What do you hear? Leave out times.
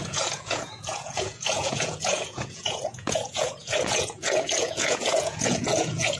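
Cow being milked by hand into a metal pail that already holds milk: rhythmic squirts of milk hitting the froth in the pail.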